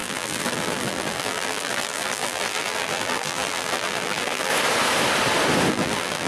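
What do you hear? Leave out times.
Choppy hurricane surf breaking and washing, with gusty wind buffeting the microphone in uneven low rumbles.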